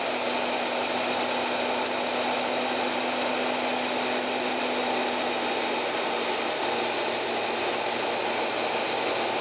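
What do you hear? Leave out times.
4 x 24 inch belt sander with a 120-grit belt running steadily, with a steel chisel being ground on the belt at times.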